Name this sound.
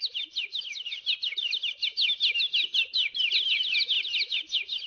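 bird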